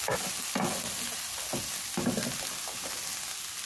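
Chicken pieces and sliced onions sizzling steadily in a frying pan while a spatula stirs them, scraping against the pan a few times.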